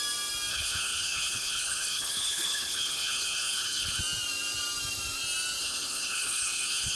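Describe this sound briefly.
DJI Avata FPV drone's four ducted propellers whining while it hovers low. The high whine stays steady in loudness but wavers up and down in pitch as the motors hold position.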